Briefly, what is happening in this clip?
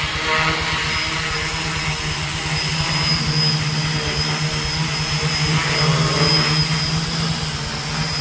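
Homemade F450 quadcopter's electric motors and propellers buzzing steadily as it hovers, growing louder as it comes down low and close.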